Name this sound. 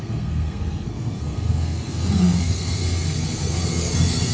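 steam locomotive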